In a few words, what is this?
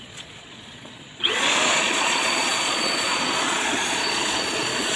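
vacuum cleaner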